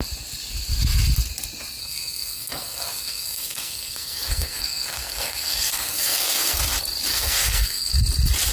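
Watermelon leaves and vines rustling as hands push through them, with a couple of short low bumps from handling, one about half a second in and one near the end. Insects trill steadily and faintly in the background.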